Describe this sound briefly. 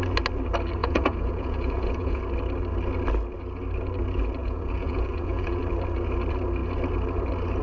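Wind rumbling on the microphone of a bicycle-mounted GoPro, with steady tyre noise from rolling over pavement.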